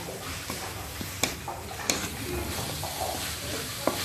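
Chopped vegetables sizzling as they are stir-fried in a hot kadhai, with a wooden spatula scraping through them and knocking sharply against the pan a few times.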